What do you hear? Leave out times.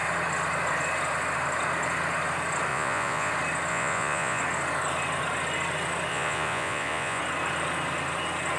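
Truck-mounted borewell drilling rig running steadily under load: engine and air compressor running while the down-the-hole hammer drills, compressed air blasting water and cuttings out of the hole.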